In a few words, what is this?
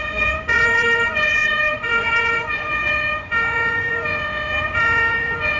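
fire engine siren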